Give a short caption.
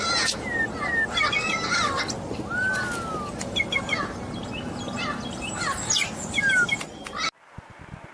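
Songbirds chirping and whistling: several quick chirps and trills.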